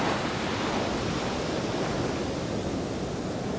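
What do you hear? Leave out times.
Sea surf breaking on a beach: a steady wash of waves with several louder surges.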